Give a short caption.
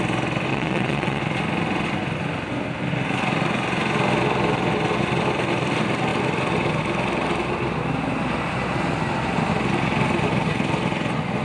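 A vibratory plate compactor's engine running steadily as it tamps sand in a trench.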